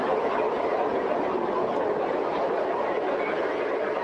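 Steady roar of a Falcon 9 first stage's nine Merlin 1D engines climbing through ascent, heard as an even rushing noise without pulses.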